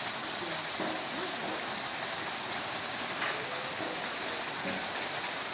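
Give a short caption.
Steady rushing noise like falling water.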